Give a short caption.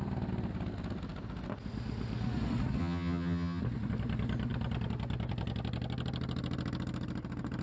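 Honda VTX1800 motorcycle's big V-twin engine running on a ride, its pitch rising and falling as it accelerates.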